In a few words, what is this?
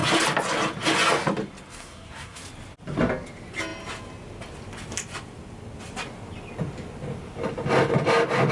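hand saw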